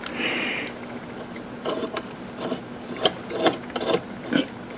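Sash clamp's newly machined steel leadscrew turned by hand through the clamp's threaded jaw, its thread still dry and unlubricated. Faint, irregular metallic clicks and rattles with a brief scrape about half a second in.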